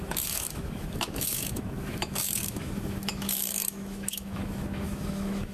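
Ratchet wrench clicking in short strokes, about once a second, as it cranks the nut on a threaded rod of a bearing press that pushes a cutlass bearing into a propeller-shaft strut. The strokes stop for the last two seconds, and a steady low hum runs beneath.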